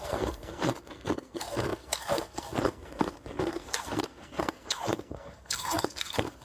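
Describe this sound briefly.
Crushed ice being chewed close to the microphone.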